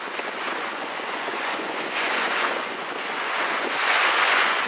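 Strong wind and choppy lake water make a steady rushing noise. It swells with a gust about two seconds in and again, louder, about four seconds in.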